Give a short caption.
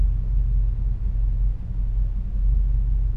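Classic Austin Mini's A-series four-cylinder engine running steadily at idle, heard from inside the small cabin as a steady, low-pitched drone.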